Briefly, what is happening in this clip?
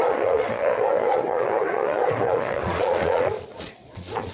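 Many dogs barking and yelping at once in a dense, continuous chorus.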